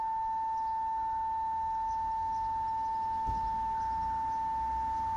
Perugia, Italy - feedback of the doorbell of don bosco hospital
feedback of a doorbel, traffic
23 May 2014